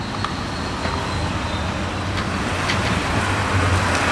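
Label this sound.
RC car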